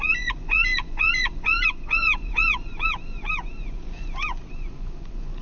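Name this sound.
bird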